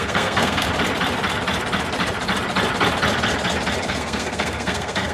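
Boat engine running steadily at idle.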